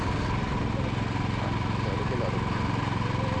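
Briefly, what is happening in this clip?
Motorcycle engine running steadily at cruising speed, heard from the bike, with an unbroken low engine note.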